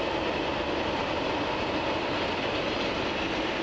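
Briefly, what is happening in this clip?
Long freight train of covered wagons rolling past on the rails.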